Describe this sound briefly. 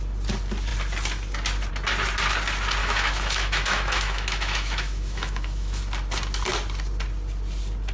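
Things being handled and set down on a desk: paper rustling, with scattered knocks and clicks.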